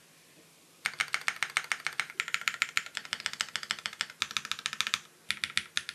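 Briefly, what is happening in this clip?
Typing on a gasket-mounted 65% mechanical keyboard with lubed and filmed Durock POM Piano Black linear switches, PBT keycaps and an FR4 plate. Fast runs of keystrokes come in bursts.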